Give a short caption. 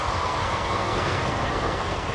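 Indian Railways electric train running past with a steady loud rumble and wheels clattering over the rail joints.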